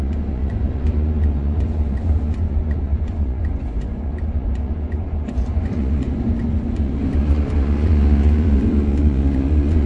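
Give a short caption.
Cab-interior sound of a 2002 Chevy Silverado's 6.6 L Duramax V8 turbo-diesel driving at speed with road rumble, louder stretches under wide-open throttle alternating with quieter ones. The truck is being road-tested for a lack of power under load, with actual fuel rail pressure falling short of what the engine computer requests (code P1093).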